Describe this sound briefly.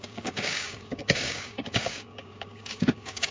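Short knocks, clicks and scrapes as the metal cover of a shop-made automatic chop-saw stop fence is handled and opened.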